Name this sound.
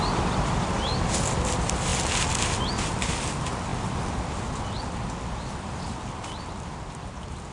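badger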